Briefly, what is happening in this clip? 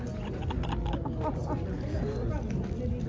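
Background chatter of many diners' voices in a restaurant, with light crinkling of a plastic-wrapped package being handled.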